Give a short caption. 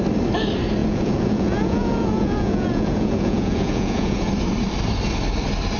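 Steady, loud cabin noise of a jetliner rolling out along the runway just after landing.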